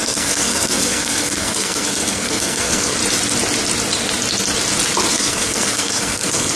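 Coated bitter gourd (karela) slices shallow-frying in hot mustard oil in a kadhai: a steady sizzle with scattered small crackles.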